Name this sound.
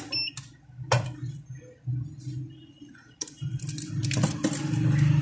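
battery handling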